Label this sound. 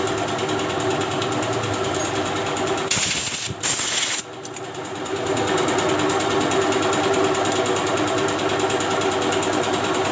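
motor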